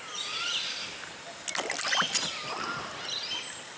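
Birds calling, with a few short whistled calls and faint high chirps, broken about two seconds in by a quick cluster of sharp clicks and knocks.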